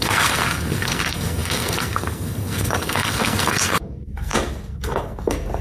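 Crunching, scratchy scraping of loose garden soil being disturbed, with many small crackles. It cuts off abruptly and is followed by about four separate light knocks on a hard indoor surface.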